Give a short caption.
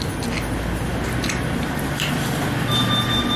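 Slurping in and chewing ramen tteokbokki (rabokki) noodles over a steady low hum.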